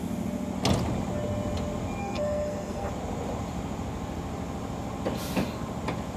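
JR 205 series 600 electric train standing at the platform, its equipment humming steadily. The air-operated doors open with a sharp clunk about half a second in, and a short hiss of air comes near the end.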